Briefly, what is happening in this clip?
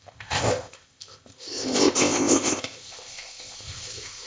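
A metal fork clinking and scraping against a ceramic bowl while noodles are twirled and lifted.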